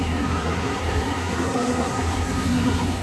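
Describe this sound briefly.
CAT hydraulic excavator's diesel engine running steadily as the machine digs and swings.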